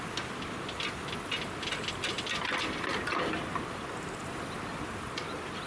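Level crossing barrier arms rising, with scattered clicks and rattles that build to a cluster of louder knocks about three seconds in, then quieten.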